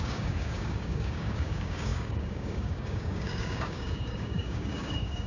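Freight train of tank cars rolling past close by: a steady rumble and clatter of steel wheels on rail. A faint, thin, high steady tone joins about three and a half seconds in.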